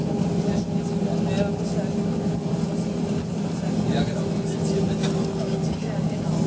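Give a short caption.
Cabin noise of an Airbus A320-232 taxiing on idle power: a steady hum from its IAE V2500 engines.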